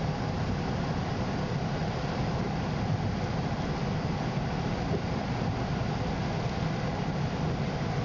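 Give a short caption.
Hurricane-force Bora wind and heavy surf breaking on a rock breakwater: a loud, steady roar.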